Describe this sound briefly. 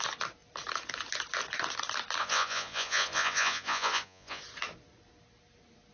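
A stirring stick clicking and scraping against the inside of a plastic cup as thick green acrylic paint is mixed: fast runs of ticks in several bursts.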